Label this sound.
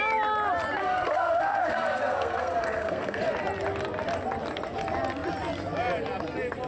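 voices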